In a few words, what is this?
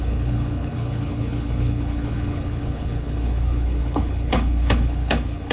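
kicks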